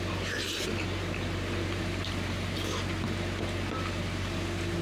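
Eating with a metal spoon from a ceramic bowl of egg-and-chive ankake over rice: a short slurping mouthful about half a second in, then a few light spoon clinks and scrapes against the bowl.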